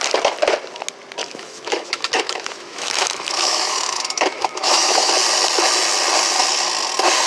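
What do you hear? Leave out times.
A hard plastic toy rattling and clattering as it is handled, with scattered knocks and clicks and two longer stretches of rapid rattling.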